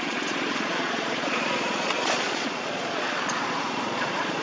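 Steady outdoor background noise, with one sharp click a little over two seconds in and a fainter click just after.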